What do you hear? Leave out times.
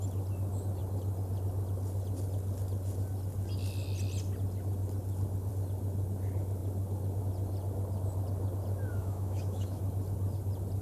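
Outdoor ambience.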